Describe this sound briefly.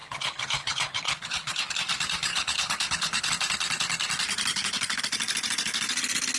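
Homemade six-cylinder solenoid engine running: magnet-tipped pistons snapping in and out of copper coils, pulsed by an oscillator driver circuit, make a fast, continuous clattering rattle.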